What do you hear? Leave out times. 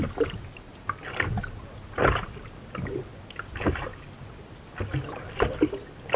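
Water slapping against the hull of a racing powerboat moving slowly on choppy water.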